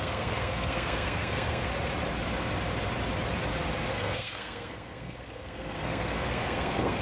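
Freight train moving past: G22U diesel-electric locomotives running and freight wagons rolling on the rails, a loud steady noise. About halfway through comes a brief sharp hiss, after which the sound drops for about a second before returning.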